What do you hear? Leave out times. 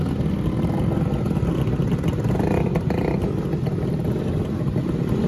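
A procession of classic two-stroke scooters, Vespas and Lambrettas, riding past one after another, their small engines revving up and dying away in overlapping glides as each pulls off.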